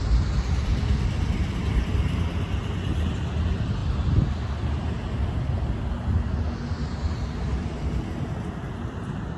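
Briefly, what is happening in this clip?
BNSF freight train rolling past: a steady low rumble of wheels and cars that slowly fades.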